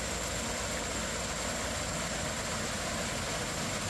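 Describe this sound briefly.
Steady rush of running water from a stream.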